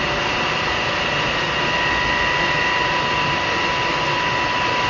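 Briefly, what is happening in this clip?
Comet 9" x 42" vertical milling machine being run.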